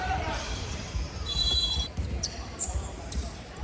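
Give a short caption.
Basketball bouncing on a wooden court during a game, with voices echoing in a large sports hall.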